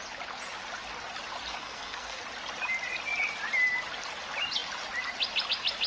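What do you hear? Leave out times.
Birds calling over a steady hiss of water.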